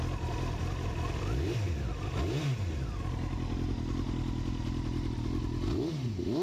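Honda CBR900RR Fireblade's inline-four engine idling through an aftermarket end can, its throttle blipped twice in quick succession about one and a half seconds in and twice again about five and a half seconds in, each rev rising and dropping straight back to idle.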